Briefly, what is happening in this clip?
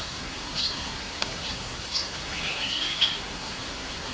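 Red-rumped swallow singing: short phrases of chirps and rising glides, in three spells with pauses between them, over steady background hiss.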